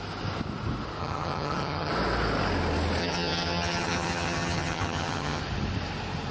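A road vehicle passing: a low rumble over a broad rush that swells to its loudest about halfway through, then slowly fades.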